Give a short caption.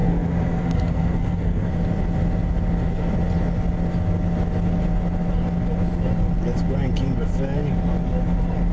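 Steady drone of a car's engine and tyres heard from inside the cabin at highway cruising speed, with a low, even hum.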